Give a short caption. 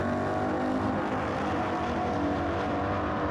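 Two 1959–1969 super stock drag cars launching and accelerating hard down the drag strip, their V8 engines at full throttle.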